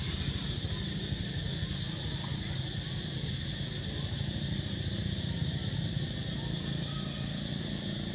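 Steady high-pitched chorus of insects, with a low steady hum beneath it.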